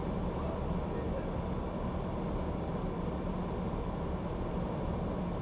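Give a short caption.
Recovery vehicle's engine idling steadily under the hood, a low even hum.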